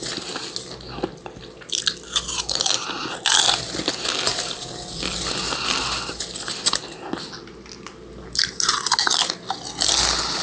Sound effects > Human sounds and actions
Popcorn Eating
My own recording of a girl (me) taking popcorns from a bowl and eating them. Recorded whith the microphone of a Samsung Galaxy S23 Ultra smartphone.
eating, food, snack, chips, crunch, chew, eat, bite, munch, corn, popocorn